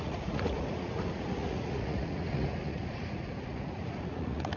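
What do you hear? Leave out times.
Sea waves washing against a rocky shore, with wind buffeting the microphone.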